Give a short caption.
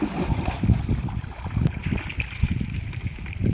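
Water sloshing and splashing around a person wading in a river as he gathers and lifts a mesh trap net, with gusty wind rumbling on the microphone.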